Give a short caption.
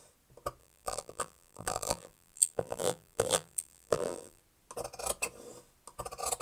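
Large dressmaker's shears cutting through fabric, a long series of short rasping snips with brief pauses between cuts.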